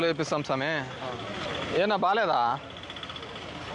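Men's voices talking outdoors in short phrases, then a steady background noise for the last second or so.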